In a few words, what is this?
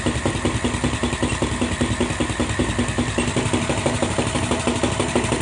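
toy motor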